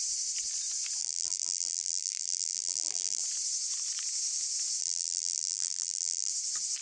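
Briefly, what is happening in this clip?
Steady high-pitched chorus of insects buzzing, with chickens clucking faintly now and then.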